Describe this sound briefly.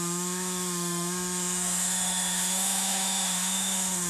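Two-stroke chainsaw running loud at full throttle, cutting into a resin-rich fatwood stump.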